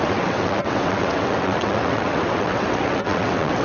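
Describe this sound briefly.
Steady, even rushing noise outdoors, with a few faint, very short high ticks.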